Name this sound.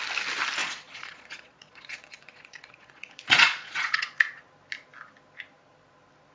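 plastic bag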